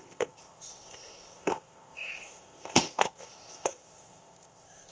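A plastic paint bucket being opened by hand: about six sharp plastic clicks and snaps as the lid is pried loose around the rim and pulled off, with a short scrape between them.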